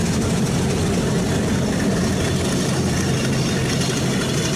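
Bangladesh Railway diesel-electric locomotive's engine running with a steady low drone.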